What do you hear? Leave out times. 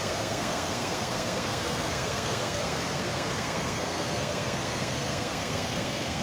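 Snowmelt-fed mountain river rushing over rocks and white-water cascades, a steady, even noise of running water.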